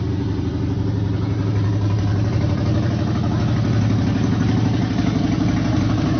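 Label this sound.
motorcycle engine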